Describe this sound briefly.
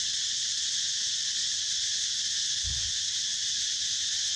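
Loud, steady chorus of insects, pitched high and unbroken.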